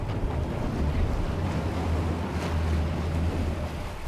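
Water rushing and splashing along the hull of a boat under way, with wind buffeting the microphone over the low steady hum of its outboard engines. It eases off a little near the end.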